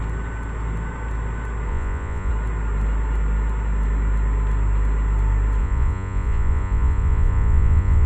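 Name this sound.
truck engine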